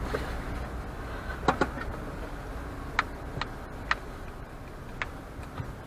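Low, steady rumble of a car cabin on the move, picked up by a dash cam's microphone, with about six sharp clicks at uneven intervals, two of them close together about one and a half seconds in.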